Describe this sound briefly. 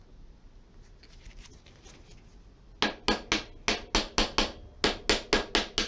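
A hand tool working at the seized screws of a motorcycle's brake fluid reservoir cap.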